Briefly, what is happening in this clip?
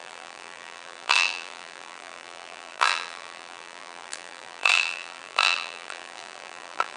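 Sharp knocks on wood.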